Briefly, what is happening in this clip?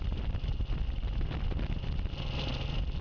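Vintage motorcycle on the move at road speed: its engine running steadily under heavy wind buffeting on the microphone.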